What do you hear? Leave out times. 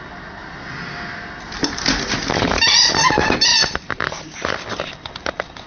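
Pets scuffling.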